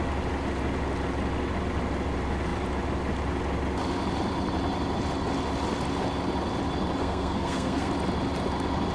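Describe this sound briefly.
A sailboat's 38-year-old inboard engine running steadily as the boat motors along, a low even hum.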